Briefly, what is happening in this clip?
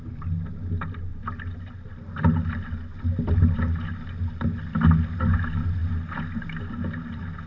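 Water rushing and splashing along the hulls of a 20-foot sailing trimaran under way, with wind on the microphone.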